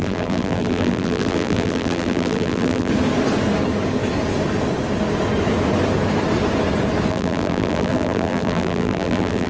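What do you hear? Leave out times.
Freight train's cars, tank cars and covered hoppers, rolling past steadily: a continuous rumble of steel wheels on rail with scattered clicks as the wheels cross the rail joints.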